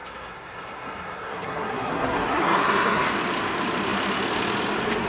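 Road traffic: a car on the street, its tyre and engine noise swelling for about two seconds and then holding steady.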